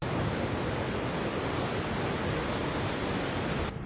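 A fast-flowing, silt-laden mountain river rushing steadily. The sound cuts off suddenly near the end.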